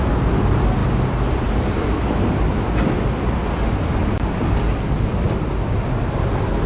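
Steady city street traffic noise: a continuous rumble and hiss of vehicles on wet roads.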